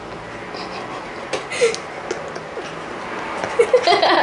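Siamese cat licking and chewing a small cloth, with faint soft clicks. Near the end comes a short burst of louder, rapid sounds.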